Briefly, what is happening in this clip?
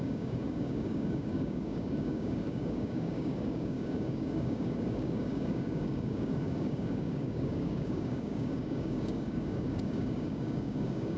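Steady cabin noise of a Boeing 737-700 on descent, heard from a window seat over the wing: a deep, even rumble of airflow and the CFM56-7B engines, with a faint steady whine on top.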